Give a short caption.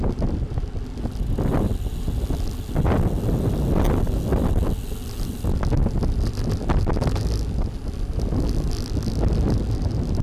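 Wind buffeting the microphone of a camera on a moving bicycle: a loud, constant low rush that swells and eases throughout.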